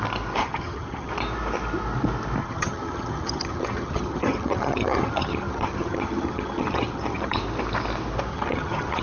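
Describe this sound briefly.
A person chewing a mouthful of burger close to the microphone: irregular wet smacks and clicks of the mouth.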